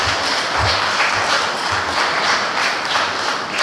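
Congregation applauding, a dense stretch of clapping, with a few low thuds in the first second.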